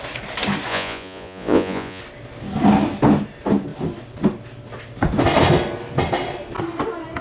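Kitchen handling sounds: a kitchen cabinet door opening and closing among a string of knocks and clatters, the sharpest knock about one and a half seconds in.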